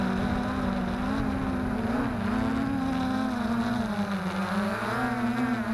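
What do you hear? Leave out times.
FreeX Skyview quadcopter's electric motors and propellers whining, heard close from the camera on the quadcopter.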